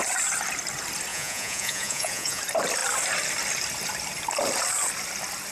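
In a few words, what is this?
scuba regulator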